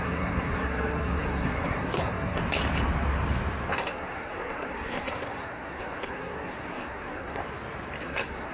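A dog crunching and gnawing on a frozen raw tilapia, with scattered sharp crunches and clicks as its teeth work through the frozen fish. A low background rumble fades about three and a half seconds in.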